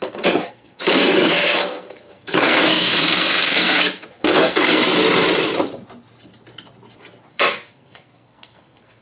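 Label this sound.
power tool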